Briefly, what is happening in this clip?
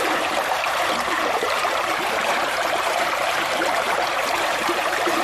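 Shallow river water running over mossy rocks: a steady rush with many small irregular splashes.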